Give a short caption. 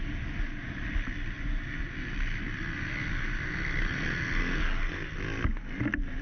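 KTM SX 150 two-stroke motocross engine racing hard, revving up and down through the gears with repeated rising sweeps.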